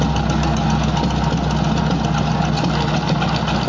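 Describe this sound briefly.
A steady, engine-like drone that starts suddenly and runs on evenly.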